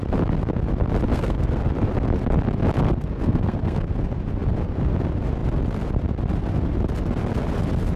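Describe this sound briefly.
Steady wind noise on the microphone of a camera filming from a moving car, over the car's engine and road noise.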